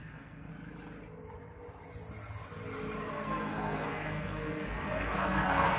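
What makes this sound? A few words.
vehicle engine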